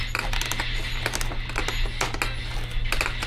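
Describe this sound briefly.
A run of irregular sharp clicks and ticks, about a dozen, over a steady low electrical hum.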